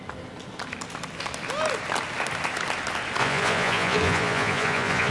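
An audience applauding, building from about a second in and tapering off near the end, with one loud thump just before it ends.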